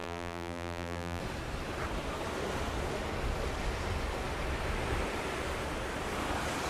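Mediterranean sea surf washing onto the shore as a steady rush, with wind rumbling on the microphone.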